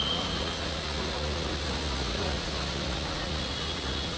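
Steady ambient noise of a busy airport terminal curbside: an even low hum and hiss of traffic and crowd. A faint high steady tone sounds briefly near the end.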